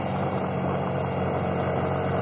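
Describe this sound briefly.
Motorcycle engine running steadily under way, with a constant low engine note and road noise.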